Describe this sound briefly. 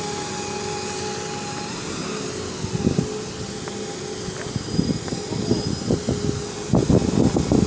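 Double-decker diesel bus pulling away, its drivetrain whining steadily.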